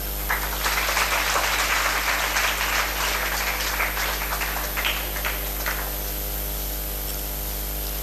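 Audience applauding. It starts about half a second in and dies away around six seconds, over a steady electrical hum.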